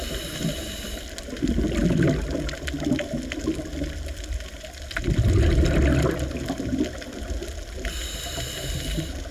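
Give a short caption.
Muffled underwater sound from a camera in the water.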